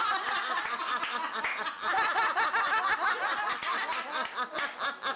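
Several people laughing together in continuous overlapping bursts, with a baby's giggling laughter among the adults' laughter.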